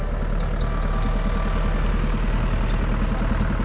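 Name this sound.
tourist train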